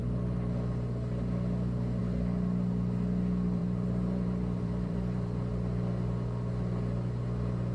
Sound effects > Objects / House appliances
Washer Machine 01
I placed my Zoom H4N multitrack recorder on a surface near my washer machine while it was operating. Then used Audacity to normalize the audio. What is heard in this upload are the results.